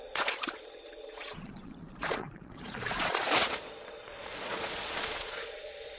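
An archer fish's jet of water spurting and splashing in several short bursts, the loudest a swelling rush about three and a half seconds in.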